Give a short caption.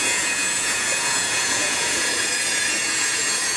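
Freight cars rolling past, their steel wheels squealing steadily against the rails as a set of high-pitched tones over the rumble of the train.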